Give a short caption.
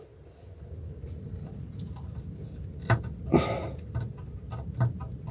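Rusted steel oil pan of a Subaru EJ25 engine being wiggled by hand to work it free: faint, scattered clicks, light knocks and brief scrapes as it shifts against the engine. The pan is catching on something, probably the oil pickup.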